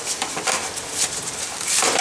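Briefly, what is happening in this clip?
Hard plastic timing belt cover clattering, knocking and scraping against engine parts as it is wiggled out by hand. There are scattered clicks.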